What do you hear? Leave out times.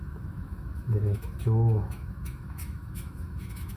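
Carrot being peeled by hand with a blade over a plastic cutting board: faint, repeated short scraping strokes.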